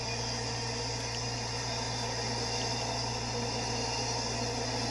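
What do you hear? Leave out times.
Steady rolling noise of a long double-stack intermodal freight train's well cars passing on steel rails.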